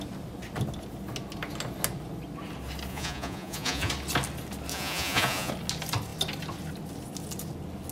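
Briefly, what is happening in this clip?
Scattered light clicks of typing on a computer keyboard.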